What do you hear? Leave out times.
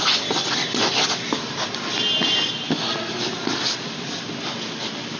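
Graphite pencil scribbling fast across paper, with scratchy back-and-forth strokes.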